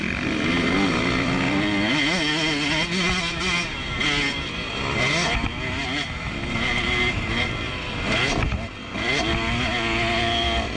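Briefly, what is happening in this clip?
Husqvarna TC125 two-stroke motocross bike engine heard from on the bike while riding, its pitch repeatedly rising and falling as the throttle is opened and closed.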